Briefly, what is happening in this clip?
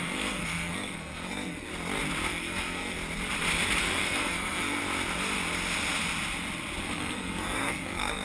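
Off-road motorcycle engine running and being revved up and down as the bike is ridden over rough ground, its pitch rising and falling continually.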